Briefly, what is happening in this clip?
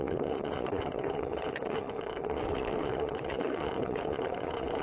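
Bicycle being ridden on a paved street: steady road and wind noise with many small rattles and clicks from the bike.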